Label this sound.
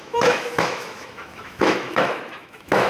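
training stick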